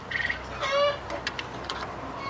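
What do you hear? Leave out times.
Poultry calling in the coops.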